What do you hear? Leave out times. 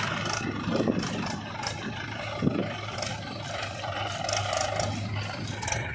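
Diesel machinery running steadily, with scattered clicks and scrapes.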